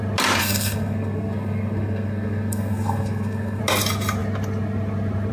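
Metal spoon clanking and scraping against a stainless steel roasting tray and frying pan as vegetables are scooped across: two loud clatters, about half a second and four seconds in, and a light click near the end.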